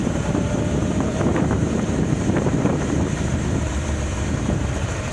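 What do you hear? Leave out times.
Motorcycle engine running while riding slowly.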